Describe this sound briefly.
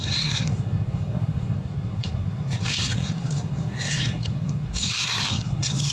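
A few short, faint rustles and crunches of dry leaf litter and soil being disturbed.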